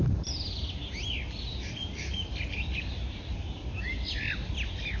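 Small birds chirping: many short, quick, falling notes in rapid runs, with a brief lull about halfway through, over a steady low background rumble.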